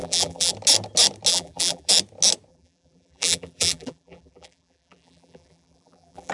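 A socket ratchet clicking as its pawl slips on each back-stroke while a 10 mm socket unscrews a door-mirror bolt, about three clicks a second. After a short pause there are two more clicks, then faint ticks.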